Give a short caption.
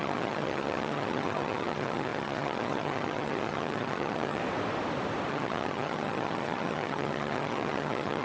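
Fast, shallow mountain river rushing over a bed of rocks and boulders, a steady, even rush of water.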